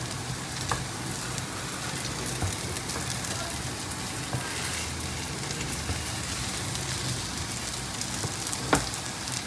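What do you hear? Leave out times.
Kimchi pancake shallow-frying in plenty of hot oil in a pan: a steady crackling sizzle while the first side crisps. A few faint clicks come from a plastic spatula nudging the pancake against the pan.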